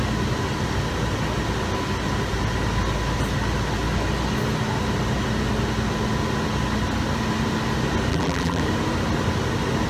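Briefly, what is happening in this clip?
International semi tractor's diesel engine running as a steady drone inside the cab while the truck drives slowly, with a thin steady whine above it.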